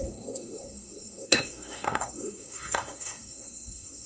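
A spoon clinking and scraping against a stainless-steel idli mould plate as thick batter is dropped into its cups: a few light separate clinks, the sharpest about one and a half seconds in.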